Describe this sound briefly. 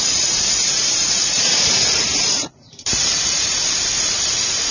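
Aluminium pressure cooker on a gas burner releasing steam through its whistle weight: a hiss with fast fluttering as the weight starts to lift.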